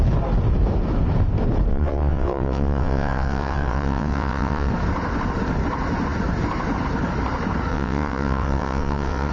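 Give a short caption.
Amtrak Acela Express high-speed trainset passing close by at speed.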